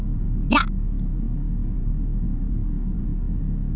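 A single brief vocal sound from the man, less than a second in, rising slightly in pitch, over a steady low electrical hum and hiss from the recording.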